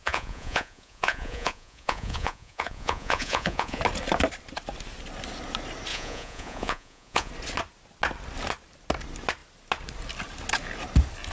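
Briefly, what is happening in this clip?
Repeated sharp knocks of a wooden baton beating the spine of a large knife driven down through a log, batoning it apart to split firewood. The strikes come irregularly, often in quick runs of several.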